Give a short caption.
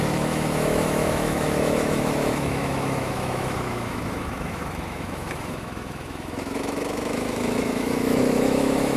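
Husqvarna 701's single-cylinder engine running under way, its revs rising and falling with the throttle.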